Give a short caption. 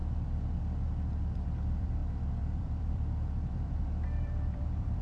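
Steady low machinery hum.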